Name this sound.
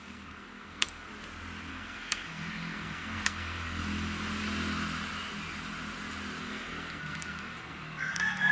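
rooster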